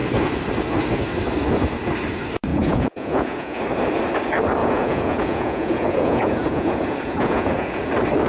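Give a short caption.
Green Line Express passenger train running at speed, heard from one of its carriages: a steady rumble and rattle of the wheels on the track.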